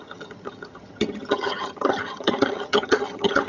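Hot water poured from a kettle into a ceramic mug, with a spoon clinking against the mug. The clinks start about a second in and come as quick, irregular taps.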